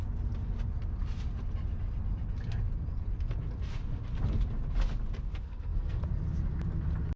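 Inside a van's cab while driving: steady low engine and road rumble with scattered light rattles and clicks. The sound drops out for a moment near the end.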